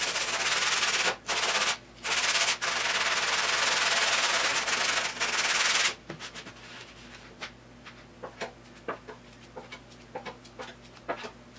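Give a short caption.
Sandpaper on a long sanding block rubbing back and forth over the primed steel lip of a car's rear hatch.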